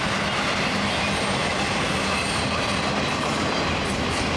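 Autorack freight cars of an FEC freight train rolling past: a steady rumble of steel wheels on the rails, with a faint high-pitched squeal about halfway through.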